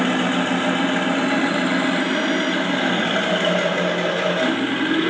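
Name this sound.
RC sound module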